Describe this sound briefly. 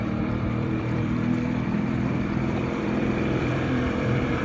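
60 hp outboard motor on an aluminium fishing boat running at low speed as the boat pulls away.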